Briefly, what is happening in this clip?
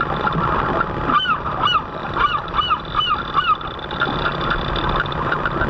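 The motor of a 1/30-scale RC model fishing boat running steadily, with water noise around the hull.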